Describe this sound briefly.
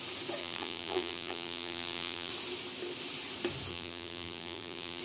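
Chicken and julienned vegetables sizzling in a nonstick wok while being stirred with a steel spoon: a steady frying hiss, with scattered clicks and scrapes of the spoon against the pan and a steady low hum underneath.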